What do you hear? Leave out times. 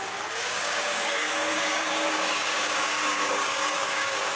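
Model Blue Pullman train running round a model railway layout.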